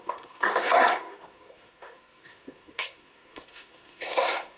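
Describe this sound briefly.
Chef's knife cutting fresh celery on a wooden chopping board.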